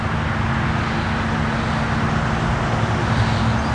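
Steady background hum: a constant low tone under an even wash of noise, with no distinct event.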